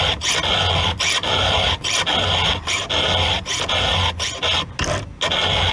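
Round file rasping across a chainsaw chain's cutter teeth by hand, in steady strokes about one every three-quarters of a second: the chain being sharpened.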